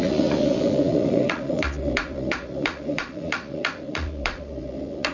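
Gas forge burner running with a steady rushing noise, then, about a second in, a hammer striking a small bar of hot carbon steel on a small anvil, about three sharp blows a second.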